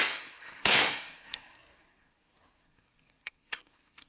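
Two suppressed shots from a Zastava ZPAP85 5.56 AK-pattern rifle with a KNS adjustable gas piston, less than a second apart, each with a short ringing tail, followed by a few faint clicks. The rifle is running into cycling issues at this gas setting and needs more gas.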